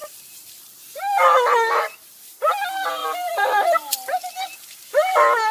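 Dog howling in three drawn-out, wavering cries, each lasting about one to two seconds, with short pauses between them.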